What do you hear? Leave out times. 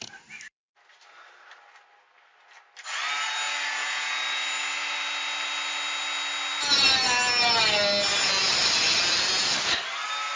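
A cordless power tool cutting off an inch-and-a-half filler pipe.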